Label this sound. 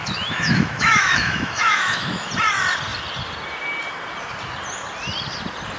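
crow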